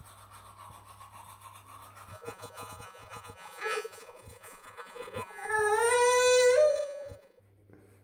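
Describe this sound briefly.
A young child's voice: a faint drawn-out high tone, a short cry.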